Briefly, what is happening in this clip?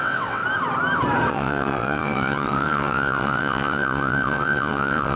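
Several police car sirens sounding at once.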